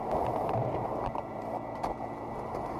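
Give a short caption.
Skateboard wheels rolling on concrete pavement, a steady rumble broken by scattered sharp clicks.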